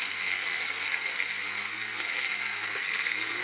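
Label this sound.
blender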